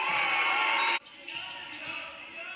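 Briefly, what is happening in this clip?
Basketball game sound in a gymnasium: the ball bouncing on the hardwood, short squeaks from sneakers, and the voices of players and spectators echoing in the hall. Several louder stretches start and stop abruptly.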